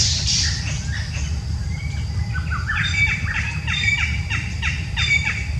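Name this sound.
animal calls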